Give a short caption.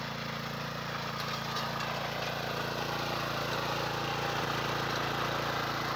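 Small petrol mini-tiller (rotary cultivator) engine running steadily under load as its tines churn through grassy soil.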